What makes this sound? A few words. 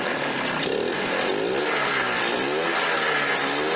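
ATV engine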